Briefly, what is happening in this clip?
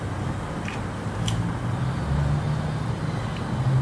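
A low, steady hum in the room with about four faint, sharp clicks of eggshell being handled as an egg is separated by hand over a stainless steel bowl.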